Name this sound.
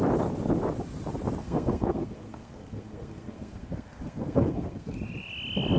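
wind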